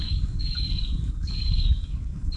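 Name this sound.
bird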